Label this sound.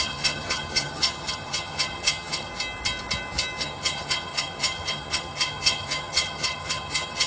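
crossing bell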